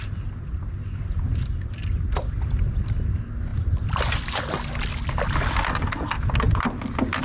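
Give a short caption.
Water around a small fishing kayak: a steady low rumble with small scattered ticks of water against the hull.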